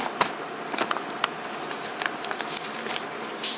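Paper crinkling and rustling as hands tear open a kraft-paper envelope, with scattered sharp crackles. Near the end comes a brief sliding swish as a sheet of paper is drawn out of it.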